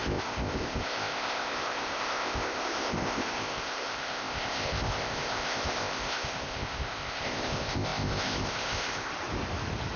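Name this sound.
wind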